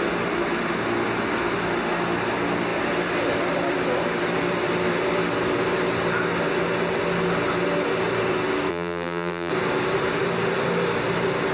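Haas TM-2 CNC toolroom mill running under power: a steady whirring machine noise with a hum of several low tones. About two and a half seconds in, the high hiss steps up.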